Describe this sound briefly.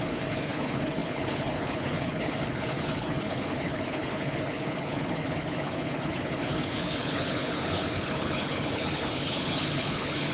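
Three-dimensional swing mixer running, its stainless-steel barrel swinging and tumbling, with a steady mechanical hum from its drive.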